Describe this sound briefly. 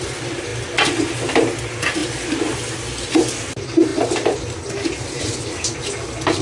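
Wooden spatula stirring and scraping raw rice in a large aluminium pot, knocking irregularly against the metal sides, over a steady low hum. The rice is being fried lightly in the pot before cooking, so that the biryani grains stay separate.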